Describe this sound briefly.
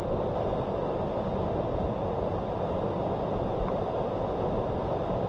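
Waterfall: an even, deep rushing of falling water, steady throughout.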